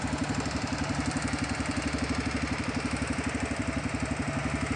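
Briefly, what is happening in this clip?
Diesel engine of a three-wheeled Bell feller buncher running steadily as the machine works, a low, evenly pulsing rumble.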